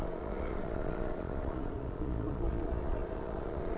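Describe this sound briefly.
KTM Duke 200's single-cylinder engine running as the bike is ridden through traffic, its pitch rising and falling with the throttle under a heavy low rumble of wind on the helmet microphone.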